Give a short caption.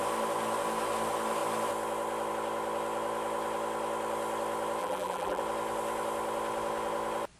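Small airbrush compressor running with a steady hum.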